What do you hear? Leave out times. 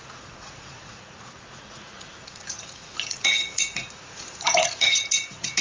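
Paintbrush clicking and tapping against a plastic watercolor palette while mixing paint: scattered sharp clicks in small groups.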